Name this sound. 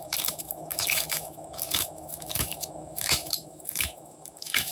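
slime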